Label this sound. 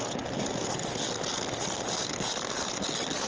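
fur rubbing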